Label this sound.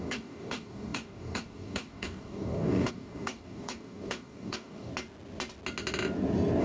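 hammer on anvil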